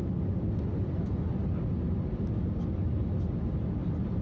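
Steady low rumble inside an Airbus airliner's cabin as it taxis: the jet engines at taxi power and the aircraft rolling along the taxiway, with a few faint scattered ticks.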